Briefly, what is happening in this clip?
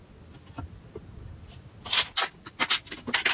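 Handling noises from metal scooter frame parts and wheels being moved and set down on a wooden floor: scattered knocks, clunks and rubbing.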